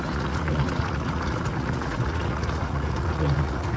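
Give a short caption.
Pot of coconut-milk vegetable stew boiling: a steady bubbling hiss with faint scattered ticks and a low hum underneath.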